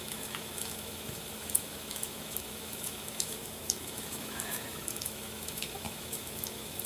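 Pomeranian puppy chewing on a small twig: faint, scattered little clicks and crackles over a steady low hum.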